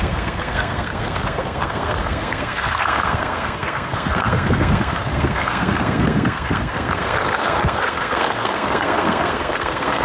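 Wind on the microphone and skis scraping and carving over hard-packed groomed snow. It is a steady rush that swells and fades every second or two with the turns.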